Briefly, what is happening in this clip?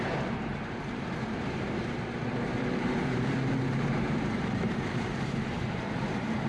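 A 2018 Honda Civic hatchback's 1.5-litre turbocharged four-cylinder heard from inside the cabin under acceleration on the stock intake.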